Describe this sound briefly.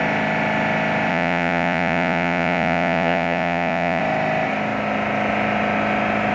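Steady drone of running shipboard machinery, several unchanging hum tones over a low rumble.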